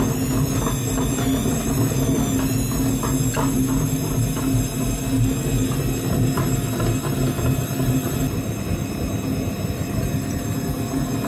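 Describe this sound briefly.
Cast-iron meat grinder with its wheel spinning, crushing sticks of chalk: a steady mechanical running with a low rumble, broken by scattered sharp cracks and clicks as the sticks snap and grind.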